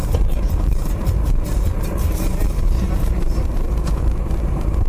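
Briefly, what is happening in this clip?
Steady low rumble of a car driving at highway speed, heard from inside the cabin by a dashcam: tyre, engine and wind noise.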